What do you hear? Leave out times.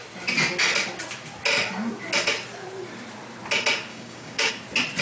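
Arm-wrestling table and its grip pegs knocking and clattering as two wrestlers set their grip and pull: an irregular string of short, sharp clacks and knocks.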